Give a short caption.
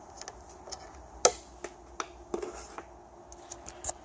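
Hot-glued corrugated plastic (Corex) strips being pried and snapped off a fibreglass mould: irregular sharp cracks and clicks as the glue joints break, some coming in quick clusters.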